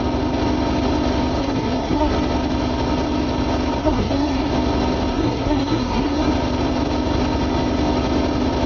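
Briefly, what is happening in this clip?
Siemens Siwamat iQ front-loading washing machine spinning its drum: a steady motor whine over a low hum that holds without a break.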